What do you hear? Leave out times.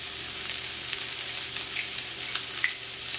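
Asparagus and shallot sautéing in olive oil in a skillet: a steady sizzle with scattered small crackling clicks.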